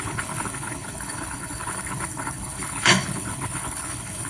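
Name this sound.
spoon and pan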